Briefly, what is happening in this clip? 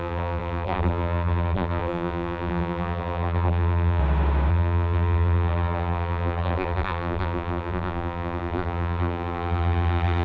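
Diesel engines of a Caterpillar tracked excavator and an idling Sonalika tractor running steadily, the excavator's pitch rising and falling as its hydraulics work the boom and bucket.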